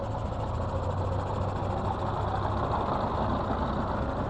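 Scania 142M's 14.2-litre turbocharged, intercooled V8 diesel idling steadily with a low, even hum.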